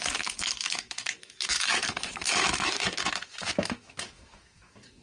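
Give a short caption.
Foil wrapper of an Upper Deck Extended Series hockey card pack being torn open and crinkled by hand.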